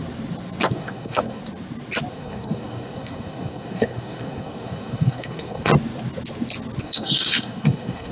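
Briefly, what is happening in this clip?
Trading cards being sorted by hand and set down on a tabletop: a run of irregular sharp clicks and taps.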